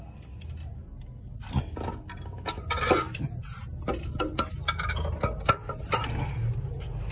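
Irregular clinks and knocks of small metal parts being handled and set down, mixed with rubbing of the phone being moved about.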